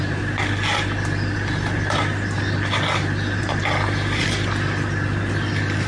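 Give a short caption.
Hand fish scaler scraping scales off a kahawai on a wooden chopping board.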